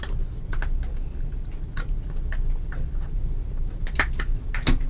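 Cooked crab shell being snipped with kitchen scissors and cracked apart by hand: scattered short, sharp clicks and cracks, a few louder ones near the end.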